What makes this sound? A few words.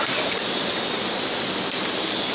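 carabiner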